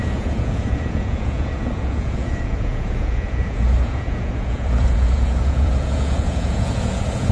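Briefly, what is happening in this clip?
Komatsu D155A crawler bulldozer's diesel engine running under load, its low note swelling and easing as it works.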